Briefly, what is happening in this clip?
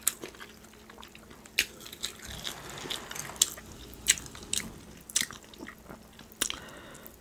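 Close-miked eating of sauce-soaked rotisserie chicken by hand: wet chewing, lip smacks and sucking at the meat, with many short, sharp clicks.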